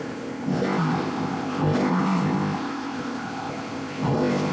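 2011 Dodge Charger SE's 3.6-litre V6 revved from idle, heard from inside the cabin: three quick blips, each rising and then falling in pitch, starting about a second in, about two seconds in, and near the end.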